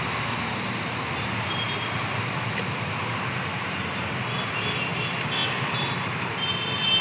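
Steady roadside traffic noise from passing vehicles, with a brief shrill high-pitched tone near the end.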